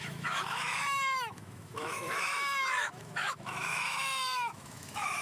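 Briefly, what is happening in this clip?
Desi (Indian country) chicken, legs tied and being handled, giving a series of loud distress squawks.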